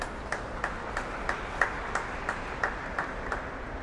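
Hand clapping, distinct claps about three a second over a faint wash of applause, stopping shortly before the end.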